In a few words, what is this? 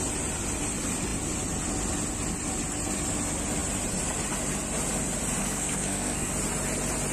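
thresher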